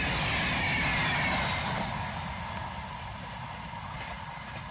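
LHB passenger coaches of an express train passing close at speed: wheels running on the rails with a loud hiss and a high whine that falls in pitch. The noise drops away about two seconds in as the last coach goes by, leaving the fading rumble of the departing train.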